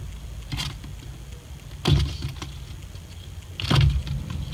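Two sharp knocks about two seconds apart, each with a short low thud after it, with a fainter knock near the start.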